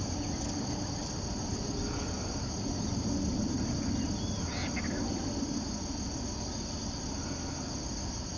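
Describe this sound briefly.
Steady high-pitched insect chorus, a continuous buzz holding two close pitches.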